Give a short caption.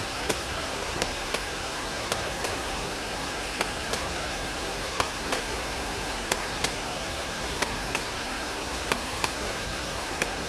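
Sperm whale echolocation clicks picked up by a hydrophone.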